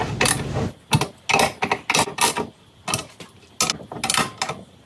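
16 mm ratcheting socket wrench clicking in short strokes as it tightens the bolts that fix a drill press column to its base. The sharp clicks come one or two at a time, unevenly spaced, with short quiet gaps between them.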